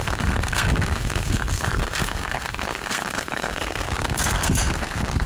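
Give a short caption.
Rain falling on a fabric umbrella, heard from underneath: a dense, steady spatter of drops on the canopy.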